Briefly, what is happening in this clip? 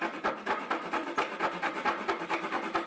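Victorinox pocket knife's small saw blade cutting across a pine board: a fast back-and-forth rasping of short strokes.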